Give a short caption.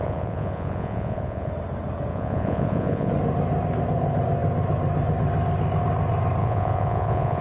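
Heavy diesel locomotives, a Class 56 and the Deltic D9016, working a train, unseen.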